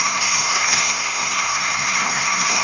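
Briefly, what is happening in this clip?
A large sawmill band saw running steadily with a high whine, its blade ripping lengthwise through a jackfruit log.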